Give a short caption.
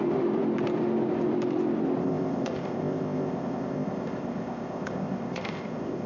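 Basketball thudding on the hard rooftop court and striking the rim and backboard, sharp knocks at irregular intervals over a steady low city rumble.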